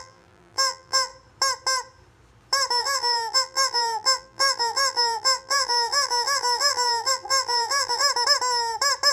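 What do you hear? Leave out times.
Rubber chicken squeeze toy squawking as it is squeezed over and over.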